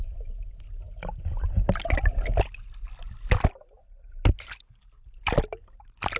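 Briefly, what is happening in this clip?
Water sloshing, gurgling and bubbling around a camera held at the waterline, the sound swelling and dropping as the camera dips in and out of the surface, with many sharp knocks and splashes.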